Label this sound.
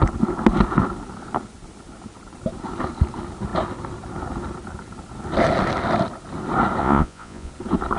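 underwater camera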